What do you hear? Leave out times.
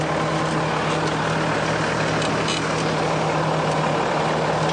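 Tractor engine idling steadily.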